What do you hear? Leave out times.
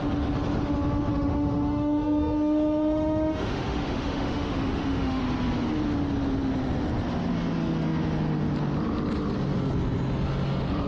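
Motorcycle engine at racing speed with heavy wind rush.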